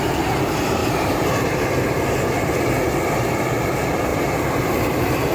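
Steady rushing noise of gas torches blowing hot air into a large paper Cantoya balloon as it is inflated for launch.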